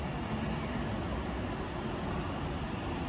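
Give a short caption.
Steady rumble of an Avanti West Coast Class 390 Pendolino electric train moving slowly along the far platform.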